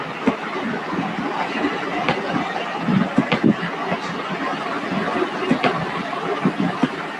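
Computer mouse clicking: about five sharp single clicks, a second or more apart, over a steady background hiss.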